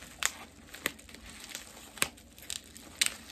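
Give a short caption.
Plastic bubble wrap being handled and unwrapped by hand, crinkling and crackling in irregular bursts.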